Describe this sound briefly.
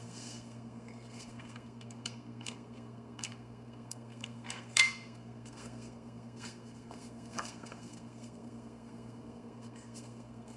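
Artificial rose petals being handled and folded: soft rustles and scattered light clicks.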